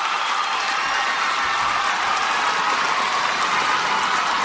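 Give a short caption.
Large arena crowd applauding and cheering in a steady, sustained ovation.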